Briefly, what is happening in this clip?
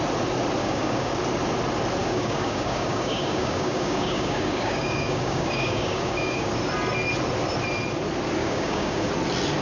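Samosas deep-frying in a large karahi of hot oil, a loud steady sizzle, mixed with street noise.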